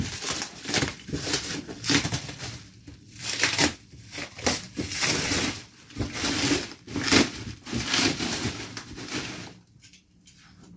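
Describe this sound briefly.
A cardboard shipping box and its packing being torn open and handled.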